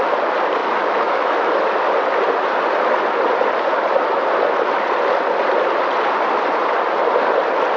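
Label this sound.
stream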